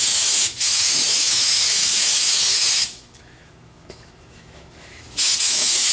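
Aerosol brake cleaner spraying into a brake drum to wash out the brake dust, in three hissing bursts: a short one, a longer one of about two seconds, then a pause of a couple of seconds before a third spray starts near the end.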